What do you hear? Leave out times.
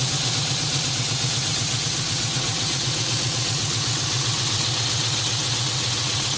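Lego pneumatic inline-12 scotch-yoke engine running: a steady hiss of compressed air venting through its valves over a fast, even clatter of plastic pistons and cranks.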